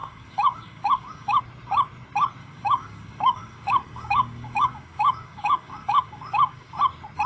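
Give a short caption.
White-breasted waterhen calling.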